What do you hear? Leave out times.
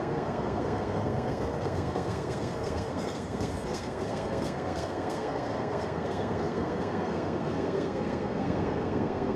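Container wagons of a freight train rolling past close by: a steady rumble of wheels on rail with a faint high ringing of the wheels.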